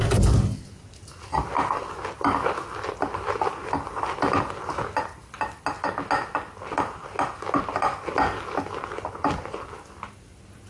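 A thump about half a second in, then a badger shaving brush worked round a ceramic lathering bowl to build lather: wet rubbing with many quick clicks of the brush against the bowl, stopping shortly before the end.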